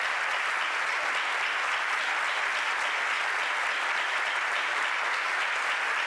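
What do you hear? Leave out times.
A large audience applauding, long and steady.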